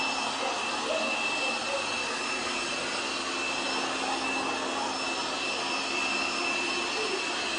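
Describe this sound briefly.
Lubluelu robot vacuum cleaner running as it cleans a tile floor: a steady whirring with a constant high whine, and a lower hum that drops away and returns a few times.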